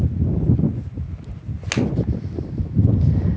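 A single crisp click of a 60-degree wedge striking a golf ball on a full swing, about two seconds in, over a steady low rumble of wind on the microphone.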